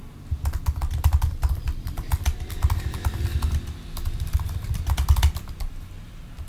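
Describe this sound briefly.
Typing on a computer keyboard: a rapid, steady stream of keystroke clicks with a couple of brief pauses, as a line of text is written.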